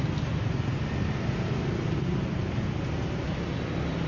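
Steady low rumble of street traffic, with no clear single event.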